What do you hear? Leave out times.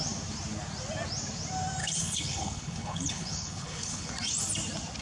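Short, shrill, high-pitched animal chirps, single and in quick pairs, several times over a low steady hum.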